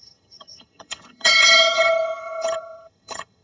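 A single metallic clang about a second in that rings out for over a second, among light clicks and knocks of hand tools working on the engine.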